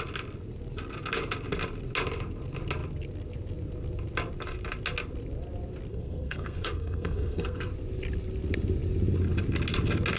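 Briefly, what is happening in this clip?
A cat crunching dry cat food in short, irregular bursts of chewing, with a few sharp clicks.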